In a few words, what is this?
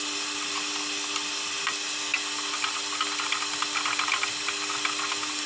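hand tap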